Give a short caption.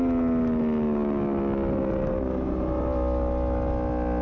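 Yamaha R1 inline-four engine under load at track speed. Its note holds steady.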